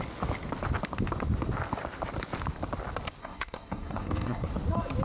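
Hooves of a gaited horse on an asphalt road: a quick run of sharp clip-clop footfalls.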